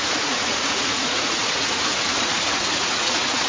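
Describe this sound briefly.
Small forest waterfall cascading over rocks into a stream: a steady, even rush of water.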